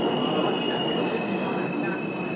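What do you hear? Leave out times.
Train running on rails, with long steady wheel squeals over the rolling noise.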